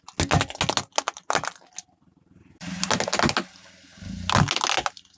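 Plastic toys cracking and snapping under a car tyre, then a glitter-coated Christmas bauble bursting with a quick cluster of sharp cracks. The cracks come in three short bunches with brief silences between them.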